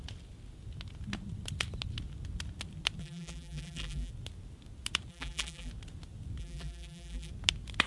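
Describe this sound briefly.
A burning upright piano's wooden case crackling and popping in the flames.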